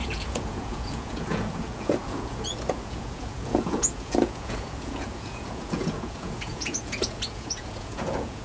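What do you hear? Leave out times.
Mixed aviary of small finches and parrots giving scattered short, high chirps and calls, with light clicks and knocks.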